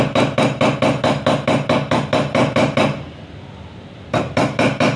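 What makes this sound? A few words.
hammer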